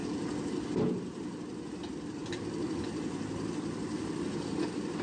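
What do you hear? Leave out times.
JCB 3DX backhoe loader's diesel engine running steadily under load as the backhoe arm works.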